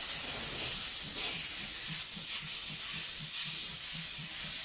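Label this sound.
steam locomotive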